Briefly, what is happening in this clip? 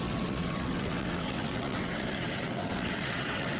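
Piston engine and propeller of a vintage single-engine propeller aircraft running steadily as it taxis past.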